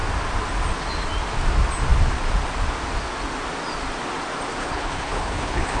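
Outdoor wind ambience: breeze rustling through trees, with gusts on the microphone that are strongest about one and a half seconds in. A few faint, short high chirps from small birds are scattered through it.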